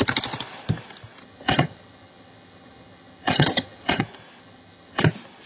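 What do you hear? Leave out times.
Typing on a computer keyboard.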